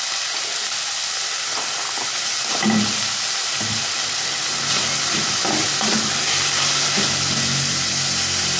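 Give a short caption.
Chopped onions and garlic sizzling in hot oil in a stainless steel pot, stirred with a wooden spoon that clicks against the pot now and then.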